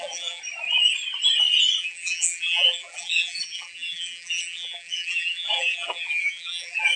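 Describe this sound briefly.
A large flock of young goslings peeping all together in a dense, continuous chorus of high calls.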